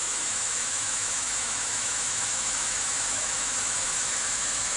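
Steady sizzling hiss of a straw-mushroom stir-fry cooking in a wok over a gas burner.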